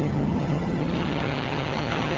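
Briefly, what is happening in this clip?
Outdoor ambience.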